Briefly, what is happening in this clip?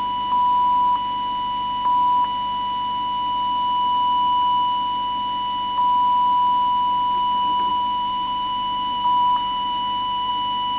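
Steady 1 kHz sine test tone from an audio test oscillator, feeding the CB transmitter so that its FM deviation can be set. The tone holds one pitch and gets briefly louder several times.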